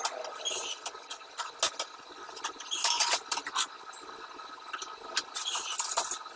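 Light clinks and taps of thin powder-coated iron tubes being handled and slotted together. They come as scattered knocks, the sharpest about two seconds in, with small clusters of clicks around three seconds and near the end.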